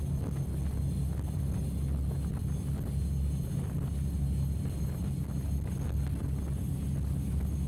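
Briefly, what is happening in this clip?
Large unsilenced engines of motor torpedo boats running at high speed on the water: a loud, steady low drone that holds level throughout.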